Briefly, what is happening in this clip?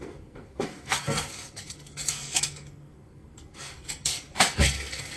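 Metal clinks and knocks from hand work on a Porsche 944 torque tube's driveshaft and bellhousing end, irregular.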